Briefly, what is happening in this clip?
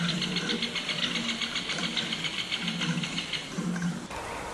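A flock of Eurasian tree sparrows chirping: a fast, even run of high chirps over louder, low, repeated pulses of sound.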